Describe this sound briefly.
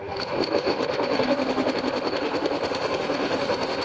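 Old Singer sewing machine running at speed, stitching free-motion through paper.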